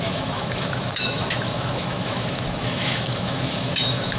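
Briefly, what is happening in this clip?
Chapssal hotteok (sweet glutinous-rice pancakes) sizzling in oil on a flat griddle.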